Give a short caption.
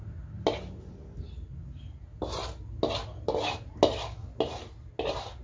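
Wooden spatula scraping thick rendang gravy and chicken out of a wok into a bowl. A few single strokes come first.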